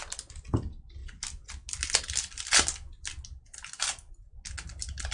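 Foil trading-card pack crinkling and tearing as it is ripped open by hand, in irregular crackling bursts with two short pauses.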